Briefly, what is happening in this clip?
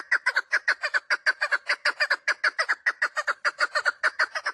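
A three-year-old chukar partridge giving its call: long runs of fast, evenly repeated chuk notes.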